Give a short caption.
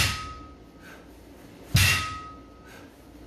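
Heavy breathing of a man catching his breath, with a couple of soft thuds.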